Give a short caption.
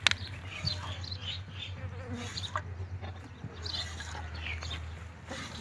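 Cow being milked by hand into a steel bucket.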